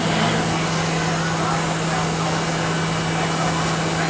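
Steady low hum, such as a motor or appliance running, over faint room noise.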